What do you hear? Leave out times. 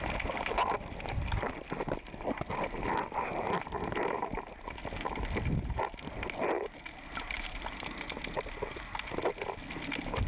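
Underwater water noise picked up by a camera in the sea: muffled sloshing and gurgling with repeated low surges and scattered sharp clicks.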